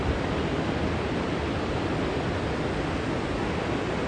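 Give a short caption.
Water pouring over a low river weir: a steady, even rushing.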